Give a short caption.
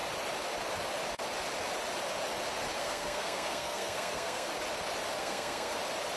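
Steady roar of rushing wind and engine noise heard aboard an aircraft in flight, with no distinct events.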